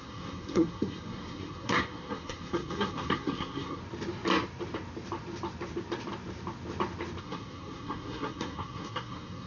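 Flat-pack desk panels being handled and fitted together by hand: two sharp knocks about one and a half and four seconds in, among many small clicks and ticks of parts and fittings being worked.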